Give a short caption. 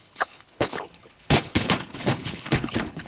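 Footsteps on gravel and loose stones, an irregular run of sharp steps, with dull thuds of cardboard boxes being lifted and set down.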